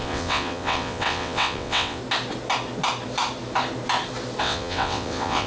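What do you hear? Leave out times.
Waffle batter being beaten by hand in a bowl.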